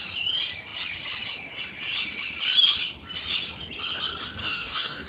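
A dense, continuous chorus of high chirping animal calls, many calls overlapping.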